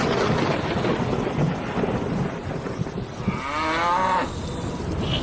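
A sudden thunder crack about a third of half a second in, followed by rumbling thunder over a steady hiss of rain. About three and a half seconds in, a cow moos once.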